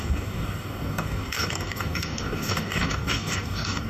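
Small cardboard accessory box being handled and opened: soft rustles and scrapes of card, with light clicks and taps. The sharpest click comes about one and a half seconds in, and a few more come near the end.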